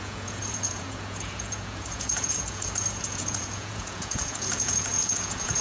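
Kitten playing with a feather wand toy on a wooden floor: quick light clicks and taps that start about two seconds in and go on to the end, over a low steady hum.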